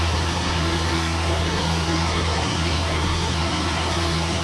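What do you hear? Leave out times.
Single-engine light aeroplane's piston engine and propeller running steadily in flight, heard inside the cockpit as a loud, even drone with a low hum.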